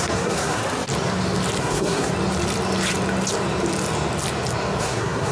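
A wooden spatula stirring and turning cooked rice in a non-stick pan, making soft scrapes and scattered light taps over a faint low hum.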